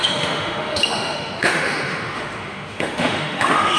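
Badminton rally: rackets striking the shuttlecock in several sharp cracks spaced irregularly, half a second to over a second apart, with a few short squeaks and people's voices in the background.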